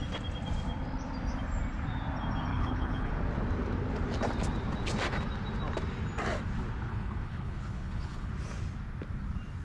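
Steady low outdoor rumble, with a few short scuffs and knocks around the middle as a disc golf drive is thrown from a concrete tee pad.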